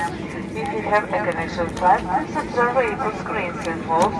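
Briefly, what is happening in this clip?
Voices talking over the steady noise of an airliner cabin as the plane moves along the airfield after landing.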